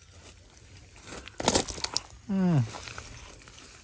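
A nylon cast net rustles and scrapes on gravelly ground as it is handled and lifted, with a short crunching burst a little before halfway. Just after it, a person gives a brief wordless vocal sound that falls in pitch.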